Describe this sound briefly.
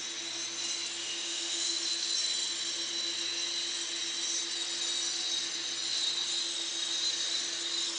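Hand-held angle grinder with a dust shroud, grinding thinset mortar off a concrete floor. It runs steadily and loudly with a constant hum and a hissing grind as it is worked across the slab.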